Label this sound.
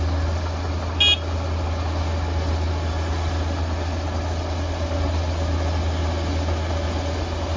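bulldozer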